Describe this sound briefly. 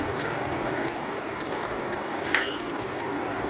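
Hand-eating sounds: fingers mixing rice on a steel plate and chewing, heard as scattered small clicks and smacks.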